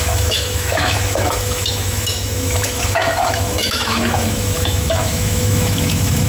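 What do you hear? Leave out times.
A spoon stirring mutton and masala gravy in a metal pressure cooker, with irregular scrapes and knocks of the spoon against the pot over a low steady hum.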